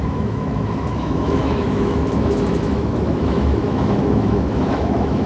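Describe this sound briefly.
Interior running noise of a Kawasaki C151 metro train under way, its traction motors whining in a tone that slowly climbs in pitch as the train gathers speed. The wheels rumble over the track.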